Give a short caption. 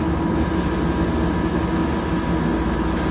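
Steady mechanical hum holding several constant tones.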